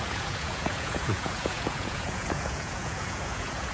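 Steady rushing noise with faint, sharp ticks scattered through it, about a dozen in all.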